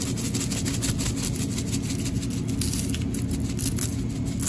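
All-purpose seasoning shaken from a shaker onto mustard-coated baby back ribs, the granules pattering on the meat and foil as a run of quick, irregular ticks.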